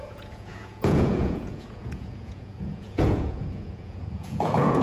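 A bowling ball dropped onto the wooden lane with a loud thud about a second in, the hall ringing after it; a second, softer thud comes about two seconds later, and a louder, noisy clatter near the end.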